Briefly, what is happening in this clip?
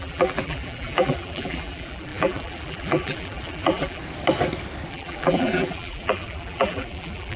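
Cleaver chopping on a thick wooden chopping board while slicing peeled bananas.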